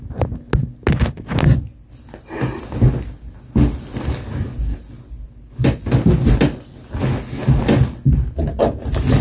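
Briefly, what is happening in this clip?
Irregular knocks, thumps and rustling from bedding and objects being handled close to the microphone.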